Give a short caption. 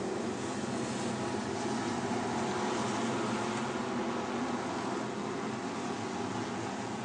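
Several Super Stock dirt-track race cars' engines running on the oval, a loud, steady drone of many engines together.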